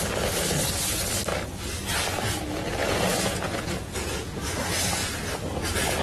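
Hands pushing into and lifting out of a tub of fine dry white powder, making faint soft crunching and swishing in repeated strokes with a few small crackles as the packed crust breaks.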